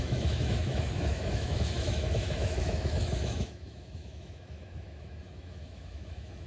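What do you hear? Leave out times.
Covered hopper cars of a freight grain train rolling past, a steady rumble of steel wheels on rail with some clickety-clack.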